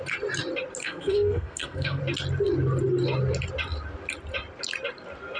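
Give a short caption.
Close-miked chewing of crisp fried onion pakoda: many short crunchy clicks and wet mouth sounds.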